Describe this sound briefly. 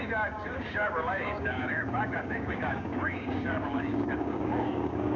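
A supercharged pulling-truck engine runs under an announcer's voice on the public-address system.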